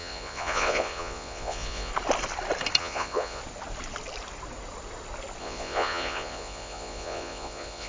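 A few faint water splashes as a hooked bass is brought in and handled in shallow creek water, over a steady high-pitched insect chorus.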